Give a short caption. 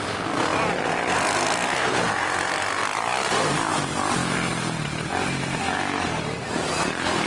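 Racing quad (ATV) engines revving up and down on a dirt motocross track as riders work the throttle.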